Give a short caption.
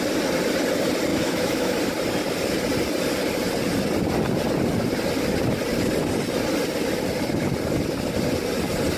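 Steady wind buffeting the microphone over a continuous low hum of a cruise ship's machinery.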